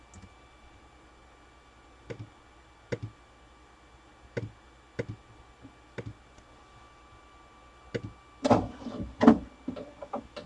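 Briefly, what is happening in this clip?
A few scattered sharp clicks.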